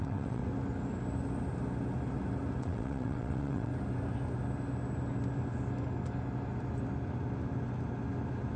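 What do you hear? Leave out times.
Detroit Diesel Series 60 diesel engine of a 2002 MCI D4000 coach running at a steady speed, heard from inside the bus, with a faint high whine drifting slowly up and down.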